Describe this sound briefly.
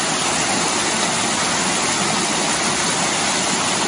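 Steady rush of flowing river water: an even, unbroken noise.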